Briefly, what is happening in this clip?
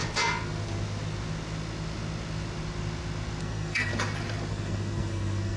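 Caterpillar 303.5 mini excavator's diesel engine running steadily as the machine is worked.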